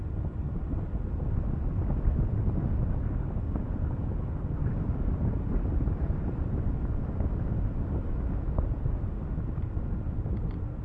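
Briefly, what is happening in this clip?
Car driving along a paved road, heard from a roof-mounted camera: steady wind rush and tyre and road noise, with a steady low hum through much of it.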